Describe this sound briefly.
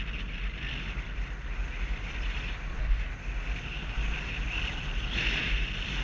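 Riding noise on a Vespa GTS 250 scooter: steady wind rush over the microphone with a deep rumble and the scooter running underneath, a few light knocks scattered through.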